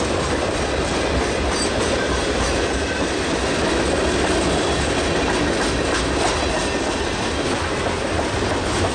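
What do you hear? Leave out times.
A CSX mixed freight train's cars rolling past close by: a steady, loud rumble of steel wheels on rail, with the clickety-clack of wheels crossing rail joints.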